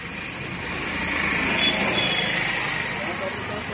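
A road vehicle passing by, its noise swelling to a peak about halfway through and then fading.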